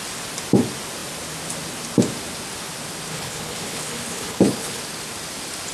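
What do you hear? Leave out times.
A serrated knife slicing mango cubes off the skin.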